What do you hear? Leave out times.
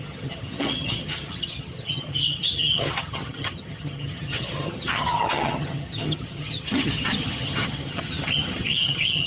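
Small birds chirping on and off.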